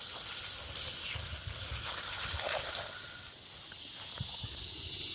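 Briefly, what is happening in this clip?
Water spraying from a garden hose nozzle onto a deer skull and splattering on concrete, a steady hiss.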